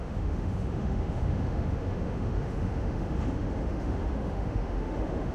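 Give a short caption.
City street noise under an elevated railway.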